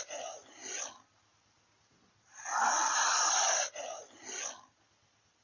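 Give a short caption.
Komodo dragon hissing.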